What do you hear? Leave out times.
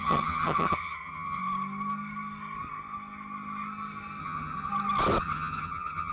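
FSO Polonez sliding in donuts: its rear tyres squeal loudly and steadily under the spinning wheels while the engine is held high in the revs, dipping and picking up again several times.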